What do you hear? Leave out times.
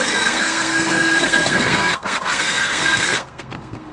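A Honda UMK435 four-stroke line trimmer engine runs steadily.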